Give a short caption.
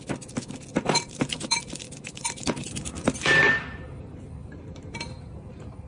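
A utensil clinking and tapping against a bowl in quick, irregular strokes as a banana is mashed in it.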